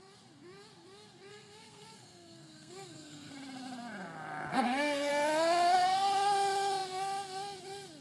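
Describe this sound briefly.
1/8-scale nitro RC truggy's .32 nitro engine running, its revs rising and falling as it drives around.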